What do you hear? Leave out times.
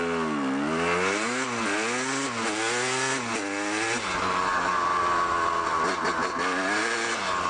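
2004 KTM 250 SX single-cylinder two-stroke dirt bike engine under way on a ride.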